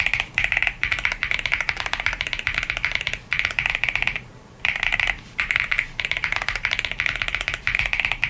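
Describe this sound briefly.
Typing on a mechanical keyboard fitted with WS Yellow linear switches, in a switch sound test. Fast runs of keystrokes are broken by short pauses.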